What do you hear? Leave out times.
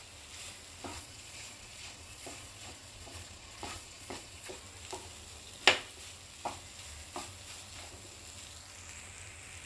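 Chicken pieces sizzling in a thick, dry masala in a nonstick frying pan while a spatula stirs and turns them, with scattered taps and scrapes of the spatula against the pan.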